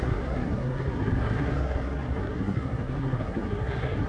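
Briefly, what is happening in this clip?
Honda CRF300 Rally's single-cylinder engine running at low, steady revs as the motorcycle creeps along in low gear.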